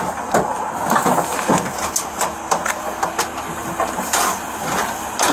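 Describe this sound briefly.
Scattered clicks, knocks and rustling of handling, picked up by a body-worn camera's microphone.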